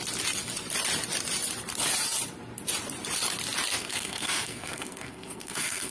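Aluminium foil and baking paper crinkling in short, repeated crackles as hands lift baked sausage buns off a foil-lined baking tray and handle the foil.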